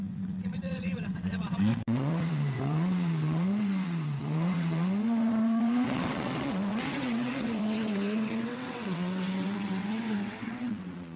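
Sand drag car engine revved on the line in repeated rising and falling blips, then launching at full throttle about five and a half seconds in, with a burst of noise as the tires dig into the sand.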